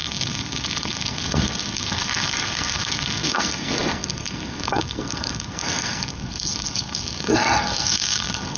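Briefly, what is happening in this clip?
Food frying in a hot pan over a campfire: a low sizzle with occasional sharp clicks and knocks.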